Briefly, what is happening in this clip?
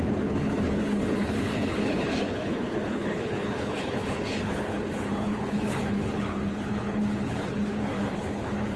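Double-stack container train of well cars rolling past at speed: a loud, steady rumble of steel wheels on rail with a running clatter of wheels over the rail joints.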